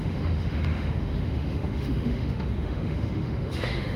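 Wind buffeting the phone's microphone: a steady low rumble, with one short sharp sound near the end.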